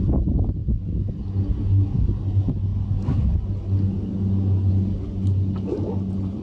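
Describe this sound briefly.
De Havilland Canada DHC-6 Twin Otter floatplane's twin turboprops droning steadily as it climbs away after takeoff, a low propeller hum that slowly fades. Wind rumbles and buffets on the microphone throughout.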